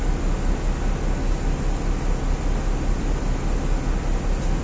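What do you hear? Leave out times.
Dennis Dart single-deck bus's diesel engine running, heard inside the passenger cabin.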